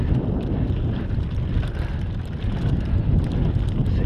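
Mountain bike riding fast down a dirt trail. Wind buffets the camera's microphone and the tyres rumble over the ground, mixed with many quick rattles and knocks from the bike over rough ground. The sound is loud and continuous.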